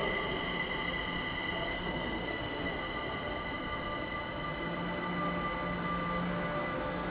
Houjing Station, kaohsiung - Houjing Station
Houjing Station, In the MRT platform, Waiting for the train, Sony PCM D50
高雄市 (Kaohsiung City), 中華民國, 5 April 2012, ~14:00